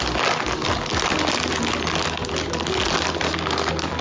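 Clear plastic zip-top bag crinkling as hands squeeze and pull slime out of it, in irregular crackles.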